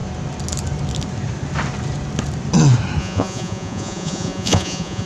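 A few light clicks and taps from hands handling cooking ingredients, the sharpest about four and a half seconds in, over a steady low hum; a short vocal sound about two and a half seconds in.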